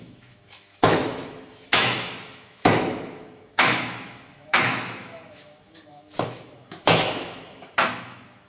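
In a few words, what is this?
hammer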